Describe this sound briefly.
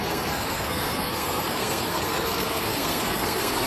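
Steady rush of water pouring down the man-made Cheonggye waterfall into the stream, growing slightly louder.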